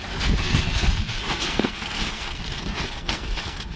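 Wrapping crinkling and rustling as it is folded in layers around food for grilling, over wind rumbling on the microphone.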